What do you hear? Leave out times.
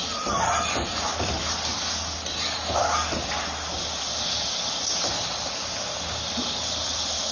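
Spice paste sizzling in hot oil in a metal kadai, stirred and scraped with a metal spatula, with a few sharp taps of the spatula against the pan.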